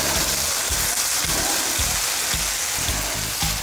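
Oil-coated asparagus and potatoes sizzling faintly on a hot Blackstone steel griddle: a steady hiss with scattered small crackles.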